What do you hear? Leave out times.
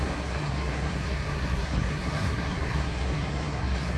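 Steady outdoor ambience by the sea: a low, even rumble under a soft continuous hiss, with no distinct events.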